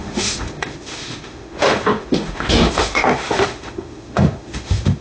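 Food and containers being handled: pulled from a fridge and set down on a kitchen counter, giving a handful of sharp knocks and clatters about a second apart, the loudest near the middle.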